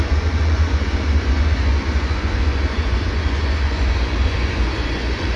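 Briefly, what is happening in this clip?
Canadian Pacific freight train passing, led by AC4400CW and ES44AC diesel locomotives: a deep steady rumble of the locomotives gives way to the steady rolling noise of freight cars on the rails.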